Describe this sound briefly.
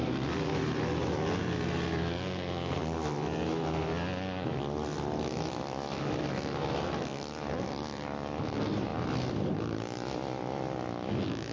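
Several racing quad (ATV) engines running hard at once, their pitch rising and falling continuously as they accelerate and back off around the dirt track.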